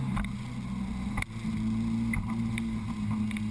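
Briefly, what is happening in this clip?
Sea-Doo personal watercraft engine running at speed, heard on board, its pitch rising and falling with the throttle over the hiss of spray.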